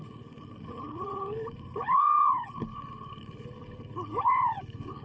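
Very young puppy crying in high whines: a short rising whine about a second in, then two louder cries that rise and fall in pitch, the loudest near the middle and another near the end. A single sharp click follows the loudest cry.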